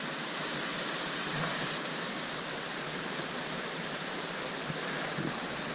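Whitewater rushing over a rock ledge and through river rapids: a steady, even rush of falling water.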